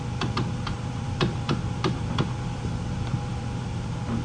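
Light, irregular clicks and taps of a pen touching down on the writing surface while a note is written. They come thickly for about the first two and a half seconds, then only now and then, over a faint steady hum.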